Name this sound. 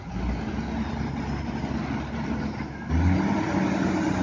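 excavator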